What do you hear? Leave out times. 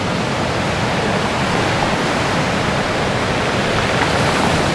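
Rough, stormy sea.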